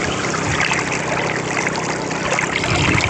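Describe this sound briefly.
Shallow water lapping and trickling at the bank.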